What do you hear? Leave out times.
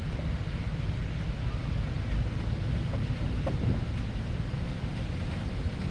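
Engines of WWII-style military jeeps running at low speed as they drive past, a steady low drone.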